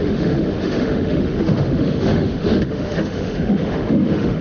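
Steady wind buffeting the microphone aboard a sailboat under sail, with water washing along the hull and short scattered splashes.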